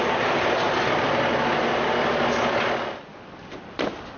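Semi truck's diesel engine running loud and steady, cutting off abruptly about three seconds in. Then a single sharp click of the cab door latch near the end.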